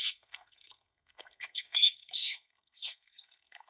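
Water splashing and dripping in a washtub as a baby monkey is dipped in and lifted out during a bath, in short irregular splashes with brief gaps between them.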